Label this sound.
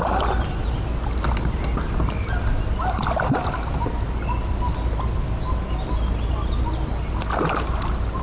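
water splashing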